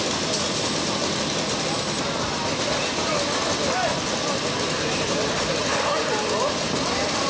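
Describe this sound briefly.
A steady engine running throughout.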